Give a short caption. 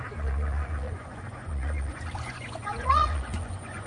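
A flock of domestic ducks quacking on the water: scattered calls.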